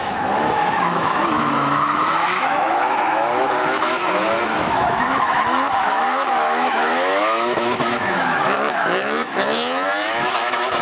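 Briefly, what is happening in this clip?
Mazda RX-7 FD3S drift car's engine revving hard, its pitch climbing and falling again and again, over the squeal of tyres sliding sideways through a drift.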